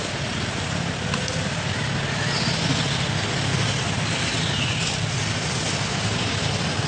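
Steady low rumble with a hiss over it, like distant traffic or wind in the outdoor background, with a few faint high-pitched gliding calls about two and a half to four and a half seconds in.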